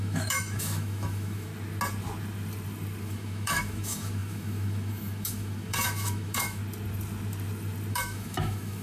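Kitchen tongs tossing and stirring pancit noodles in a non-stick frying pan: irregular sharp clacks of the tongs against the pan over sizzling, with a steady low hum throughout.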